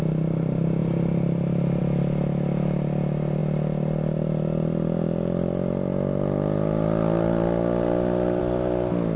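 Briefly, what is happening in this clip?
Automatic scooter's engine through an aftermarket SC Project-style open exhaust, running under way.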